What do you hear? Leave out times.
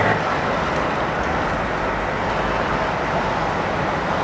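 A BMW E21 323i's fuel-injected straight-six engine pulling as the open-topped car drives along, with wind and road noise.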